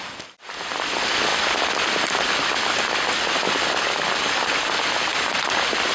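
Rain falling on open water: a soft, steady patter of many small drops hitting the surface. The sound briefly cuts out about half a second in, then resumes.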